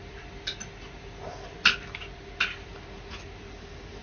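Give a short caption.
Turrón pieces being broken and handled on a tabletop.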